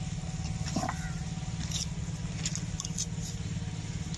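A steady low engine drone, with scattered light clicks and taps as a metal ECM casing and a screwdriver are handled.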